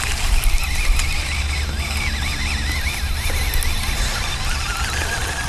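Low wind rumble and handling noise on a chest-mounted action-camera microphone during a lure retrieve, with a faint wavering whistle from about half a second to three and a half seconds in.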